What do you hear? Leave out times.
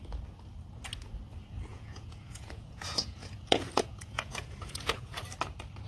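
Steamed lobster being eaten and picked apart by hand: quiet chewing.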